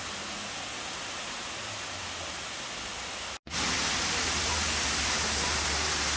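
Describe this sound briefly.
Steady rushing of a flash-flood waterfall, muddy water pouring down a rock face.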